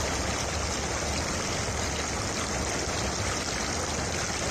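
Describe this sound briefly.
Fast muddy irrigation-channel water rushing and pouring over a small concrete weir, a steady rushing noise.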